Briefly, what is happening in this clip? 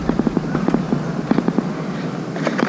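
Irregular light clicks and taps of footsteps walking on paving.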